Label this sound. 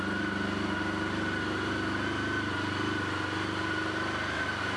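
motorcycle engine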